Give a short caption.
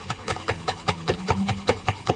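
Kitchen knife chopping soaked dried red chillies on a cutting board.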